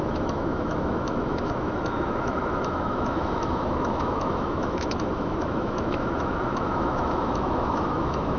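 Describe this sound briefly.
Steady hum inside a stopped car with its engine idling, under a faint, regular ticking.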